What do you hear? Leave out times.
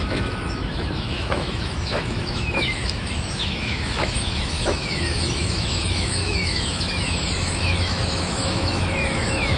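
A large flock of birds calling: many short, falling chirps overlapping throughout.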